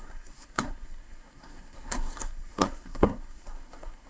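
Cardboard trading-card box being handled and opened by hand: several short scrapes and taps as a Panini National Treasures box is slid from its stack and its lid lifted off.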